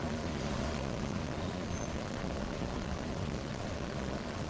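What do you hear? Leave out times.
Laboratory flume running: an unchanging rush of water flowing through the channel, with a steady low machine hum underneath.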